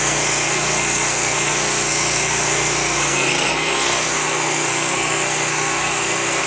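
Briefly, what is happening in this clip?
Engine-driven pressure washer running steadily, powering a sludge sucker, a water-driven suction pump that is drawing up a puddle.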